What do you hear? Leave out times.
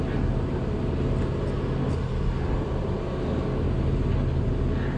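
Hidromek 220 LC excavator's diesel engine running with a steady low drone, heard from inside the operator's cab.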